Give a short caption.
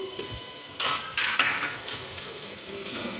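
A steel plate and spatula clacking and scraping on an aluminium pot as chopped onions are tipped into hot oil, with a faint frying hiss underneath.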